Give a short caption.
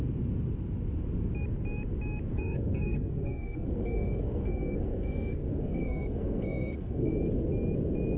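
Wind rushing over the microphone of a paraglider in flight.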